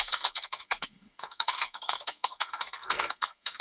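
Typing on a computer keyboard: a quick, irregular run of key clicks, with a brief pause about a second in.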